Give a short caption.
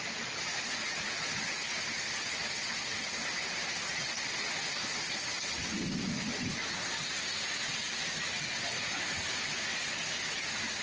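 Steady rain falling, heard as an even hiss of drops on the ground, leaves and paving.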